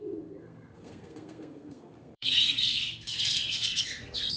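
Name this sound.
birds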